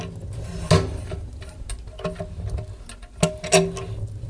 wood stove handle turning 01
In this clip, I mess around with a woodstove's handle. It's nice and squeaky :) You can hear woodstove heating up in the background.